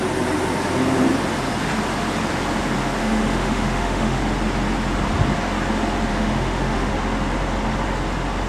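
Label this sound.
electric train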